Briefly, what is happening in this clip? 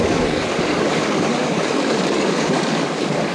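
Fast river current rushing and splashing steadily around the wading angler, with some wind buffeting the microphone.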